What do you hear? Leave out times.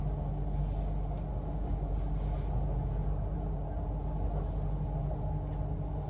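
An MTR Island Line Q-Train in motion, heard on board: steady running noise with a low, even hum, holding the same pitch throughout as the train runs at a steady speed.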